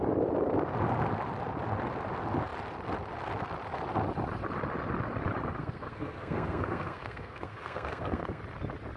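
Wind buffeting the microphone of a phone filming from a moving vehicle: an uneven rumbling noise that swells and dips, with the vehicle's road noise underneath.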